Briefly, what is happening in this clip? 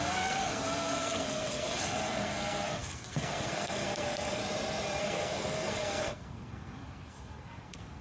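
Electric drive motor and gearbox of a battery-powered toy Harley-Davidson ride-on motorcycle whining steadily, its pitch wavering under load as the toy pushes into a pile of dry leaves and gets stuck.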